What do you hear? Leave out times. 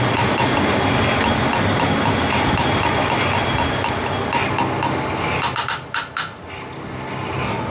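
Engine valve being hand-lapped into its seat in a cylinder head: a gritty scraping and rapid ticking as the lapping stick is spun back and forth, broken by three short, loud bursts of hiss.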